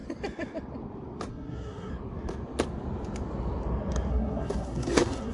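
Scattered knocks and clicks from fishing gear and boat fittings being handled in a small boat, over a low steady rumble; the loudest knock comes near the end.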